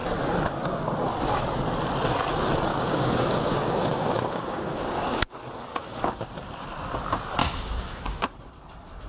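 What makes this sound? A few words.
skateboard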